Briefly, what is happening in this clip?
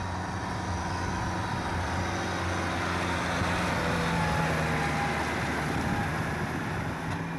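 Kubota M6040 tractor's four-cylinder diesel engine running under load while ploughing a muddy paddy field.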